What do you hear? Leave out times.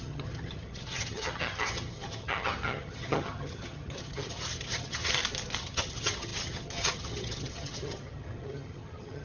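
Plastic shrink-wrap being torn off a sealed trading-card box and crinkled, with sharp clicks of the cardboard box and cards being handled.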